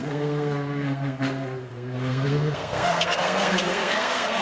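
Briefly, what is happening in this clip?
Rally cars at speed, among them a Hyundai i20 N Rally2 and a Toyota GR Yaris Rally1, their 1.6-litre turbocharged four-cylinder engines revving hard up and down through quick gear changes, with several sharp cracks.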